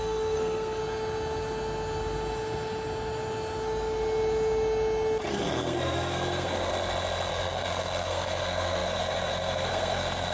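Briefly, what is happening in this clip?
Electric air pump running steadily with a steady whine while inflating an inflatable boat.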